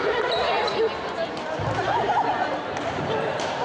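People talking in a large, echoing sports hall, with a few light footfalls and knocks on the wooden court floor as a badminton player moves between points.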